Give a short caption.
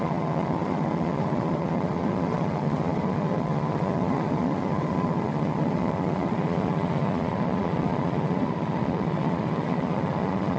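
Diesel train's engine running under power, heard from inside the passenger carriage as a steady drone.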